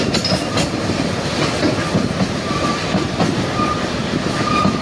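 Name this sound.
steam train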